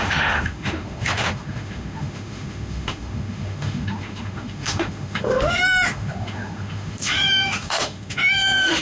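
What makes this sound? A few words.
cat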